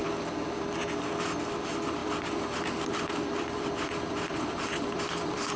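Vintage AM car radio tuned off-station, its speaker giving a steady hiss with irregular static crackles and a faint steady hum.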